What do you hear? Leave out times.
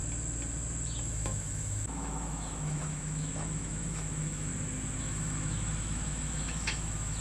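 Hammer tapping a sword blade on an anvil to straighten it.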